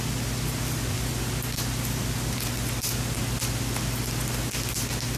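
Fingers and nails handling an angel aura quartz crystal cluster: a scattering of faint light clicks and scratches, starting about one and a half seconds in, over a low steady hum.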